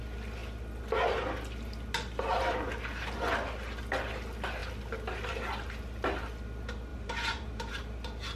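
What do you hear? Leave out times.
A spatula stirring and scraping a diced vegetable mixture around a frying pan in irregular strokes.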